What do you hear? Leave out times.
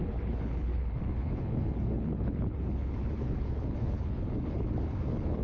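Steady wind rushing over a GoPro microphone mounted high on a minibus carried on a moving car transporter, with low road and truck noise underneath.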